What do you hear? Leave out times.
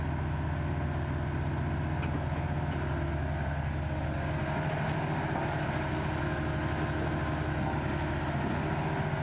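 Small Caterpillar excavator's diesel engine running steadily while it digs, with its note shifting a few times.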